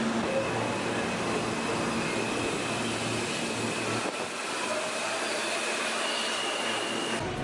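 New York City subway train running beside the platform: a steady loud rush of wheels and motors with a thin high whine over it. Near the end the sound changes abruptly to the ride inside a subway car.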